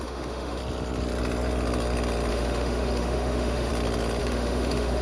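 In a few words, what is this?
string trimmer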